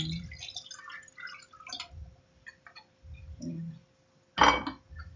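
Broth splashing and dripping as it is poured into an aluminium wok of raw chicken pieces, then a ladle stirring in the pot, with one loud sharp knock about four and a half seconds in.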